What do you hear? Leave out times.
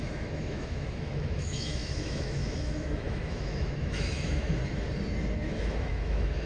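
CSX freight train of autorack cars rolling past close by: steady noise of steel wheels on the rails.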